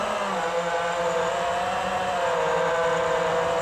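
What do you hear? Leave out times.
FPV quadcopter's motors and propellers whining steadily, the pitch rising and falling as the throttle changes through turns.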